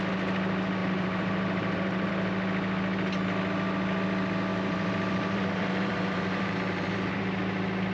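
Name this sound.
tractor engine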